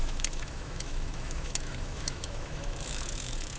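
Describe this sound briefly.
Bicycle being ridden on a paved trail, heard from a handlebar-mounted camera: a steady low wind rumble on the microphone with scattered rattles and clicks from the bike.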